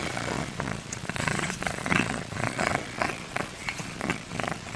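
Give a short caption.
Calico exotic shorthair kitten purring, a faint steady low rumble.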